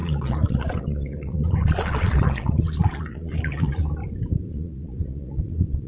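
Water sloshing and splashing around a person wading chest-deep through swamp water, in irregular surges that are busiest about one and a half to two and a half seconds in.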